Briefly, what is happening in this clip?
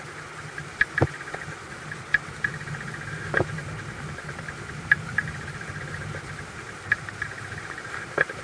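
Stream water heard from inside a submerged camera's housing.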